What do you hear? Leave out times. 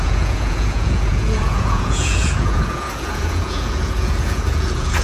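Heavy diesel road-construction machinery running with a steady low rumble.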